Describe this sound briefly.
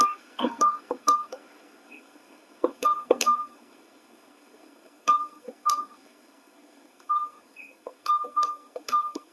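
Keypad of an ECG-900D GSM fixed wireless desk phone being pressed: about a dozen plastic key clicks, each with a short beep at one pitch, in small irregular groups with pauses between.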